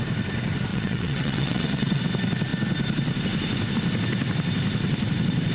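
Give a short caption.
Boeing CH-47 Chinook tandem-rotor helicopter running: a steady, rapid rotor beat with a high turbine whine held over it.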